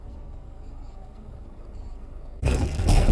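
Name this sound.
car crash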